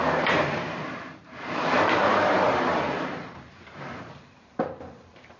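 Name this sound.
cordless drill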